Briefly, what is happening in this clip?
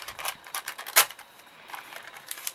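A small translucent paper packet being pulled and torn open by hand: light crinkling and small clicks.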